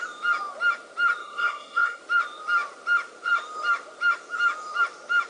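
Great barbet calling: a faint, evenly repeated note, each one dropping in pitch, about two and a half notes a second.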